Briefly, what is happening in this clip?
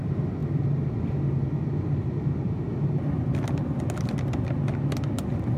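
Steady low hum and hiss of convenience-store background noise.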